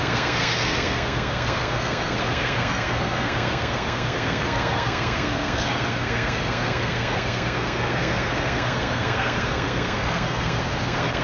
very 1980s style mall with shops and community organizations
Alberta, Canada